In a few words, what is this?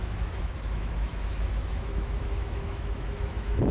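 background noise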